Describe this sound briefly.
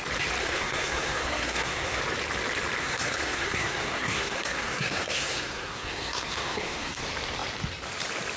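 A large karahi of thin curry simmering with a steady hiss and bubble as fried snakehead fish pieces are added, with scattered sharp clicks and taps throughout.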